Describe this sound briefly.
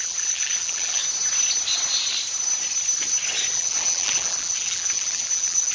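Steady high-pitched chorus of insects, holding two constant shrill tones, with faint irregular rustling beneath.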